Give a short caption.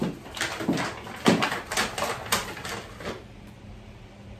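Handling noises as items are picked up and moved.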